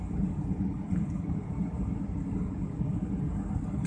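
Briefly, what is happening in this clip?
Steady cabin noise of a jet airliner descending on approach to land: an even, low rumble of engines and airflow heard from inside the cabin.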